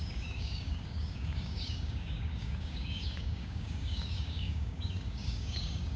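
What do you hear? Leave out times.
Many small birds chirping and calling over and over, over a steady low rumble.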